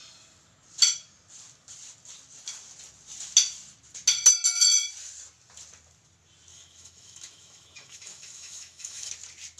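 Metal rods clinking and tapping on a concrete floor: scattered sharp taps with a brief metallic ring, the loudest about half a second in and a quick cluster around three to four and a half seconds in.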